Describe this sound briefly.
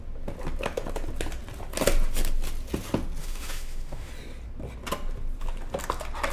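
Trading-card boxes being opened and their foil-wrapped packs handled: irregular crinkling and tearing of wrappers, with scattered sharp taps of cardboard and packs on the table.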